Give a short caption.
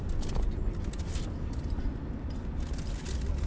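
Car driving, heard from inside the cabin: a steady, loud low rumble of road and engine noise.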